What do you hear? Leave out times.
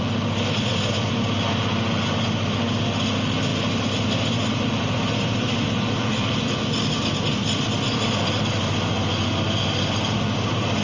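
Self-propelled forage harvester running steadily while it cuts and chops tall green grass. The sound is a deep, even engine hum with a hiss-like rush above it from the cutting and blowing.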